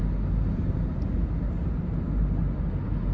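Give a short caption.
Steady low rumble of a car's engine and tyre noise on a highway, heard from inside the cabin.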